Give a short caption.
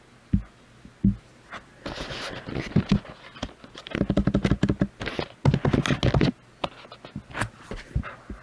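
Computer keyboard typing: a few separate key presses.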